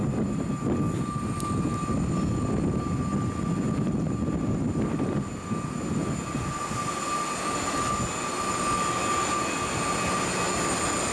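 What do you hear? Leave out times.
Commuter train standing at a station with its onboard equipment running.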